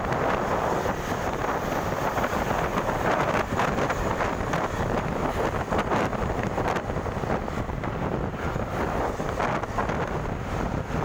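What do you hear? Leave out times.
Motor scooter riding in traffic and speeding up, its engine and road noise swelling into heavy wind buffeting on the microphone.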